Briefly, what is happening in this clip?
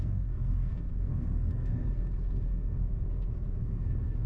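Bobcat E42 mini excavator's diesel engine running steadily under hydraulic load, heard from inside the cab, as the arm and bucket work through brush.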